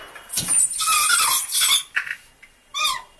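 Tall pull-out display panel being slid out of its rack. It makes a loud scraping rush for about a second and a half, with squealing from its runners, then one short squeak near the end.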